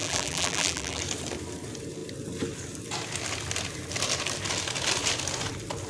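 Instant noodle blocks going into a pot of boiling water: irregular crackling, crinkling and sizzling as the noodles start to boil.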